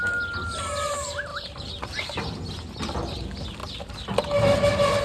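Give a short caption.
A flock of horned sheep milling and shuffling in a tight crowd, with animal calls rising over the shuffle.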